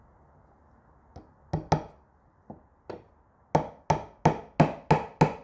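Claw hammer driving a small panel pin through the side bar of a wooden beehive frame into the top bar. Two strikes about one and a half seconds in and two lighter taps follow, then a run of seven evenly spaced strikes, about three a second, in the second half.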